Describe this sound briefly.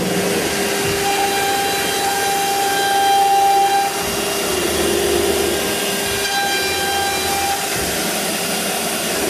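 AXYZ CNC router running.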